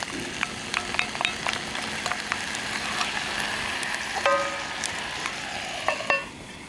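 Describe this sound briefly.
Steak and vegetables sizzling in a cast iron skillet over a wood fire, with small crackles and pops.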